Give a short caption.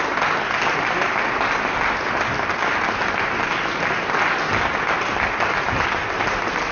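Audience applauding.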